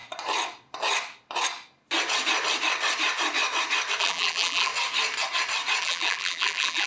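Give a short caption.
A coarse hand file rasping across the rusty steel jaw of a pincer.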